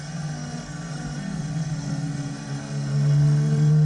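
Steady electrical hum with a second, higher tone above it. It grows louder about three seconds in.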